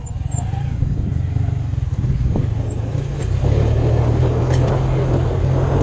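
Motorcycle engine running steadily with a low rumble, growing louder a little past halfway through.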